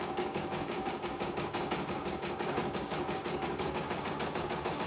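CNY E900 portable computerized embroidery machine stitching a design: a rapid, even needle clatter of about ten stitches a second over the steady hum of its motor.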